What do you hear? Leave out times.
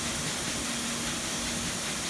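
Muratec 802HR air-jet spinning machine running: a steady, loud mechanical hum under strong hissing, with a steady low tone that fades in and out.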